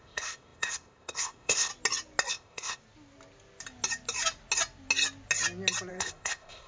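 Large metal spoon scraping and knocking against a metal wok as the cooked mixture is scooped out into a stockpot. Quick repeated scrapes, a few a second, with a short pause about two and a half seconds in, stopping near the end.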